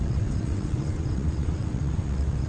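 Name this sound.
insect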